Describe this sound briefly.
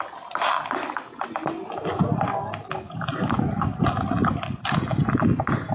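Dogs crunching dry kibble, a dense, irregular run of sharp crunches and clicks.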